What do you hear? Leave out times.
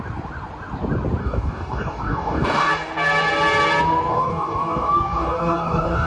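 Emergency vehicle siren, loud, sounding a fast warbling yelp.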